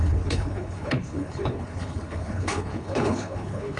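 Butcher's meat cleaver chopping goat meat against a wooden chopping block: about five sharp, separate chops, the loudest about three seconds in.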